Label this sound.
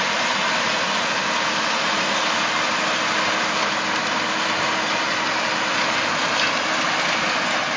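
tractor and baler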